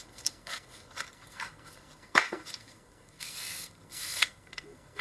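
Cardboard packaging and a cardboard end piece rustling, scraping and clicking as a new copier charge roller is unpacked and handled, with a sharp click about two seconds in and two short scraping slides around three and a half seconds in.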